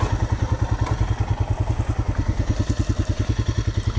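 2018 Royal Enfield Himalayan's single-cylinder engine idling, with an even, fast chug of roughly ten beats a second.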